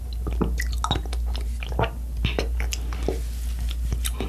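Close-miked mouth sounds of drinking coconut water through a straw from a young coconut: soft irregular clicks of the lips and tongue and swallows, scattered every fraction of a second.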